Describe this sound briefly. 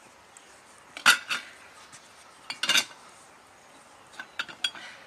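Dishes and utensils clinking and knocking as they are handled: irregular separate clinks and taps, some ringing briefly.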